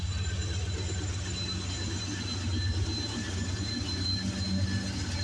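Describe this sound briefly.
Two GE AC44C6M diesel-electric freight locomotives passing close at track speed: a steady low engine drone with wheel-and-rail rumble, and a thin high whine held throughout.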